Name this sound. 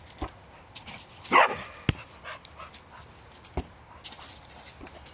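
dog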